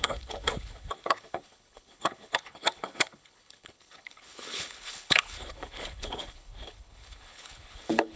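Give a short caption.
Hatchet chopping a wooden pole.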